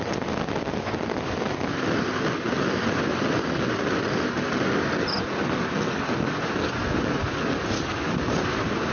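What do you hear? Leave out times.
Heavy rain falling steadily on a tarp overhead and the ground around it, as an even, continuous noise.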